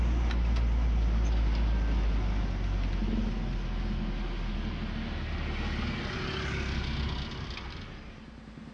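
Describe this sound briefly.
Mitsubishi L300 pickup's diesel engine running under way, heard loud from inside the cab.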